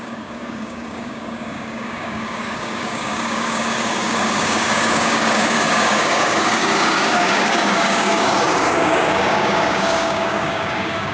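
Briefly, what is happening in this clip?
Airbus A320 jet engines as the airliner lands and passes.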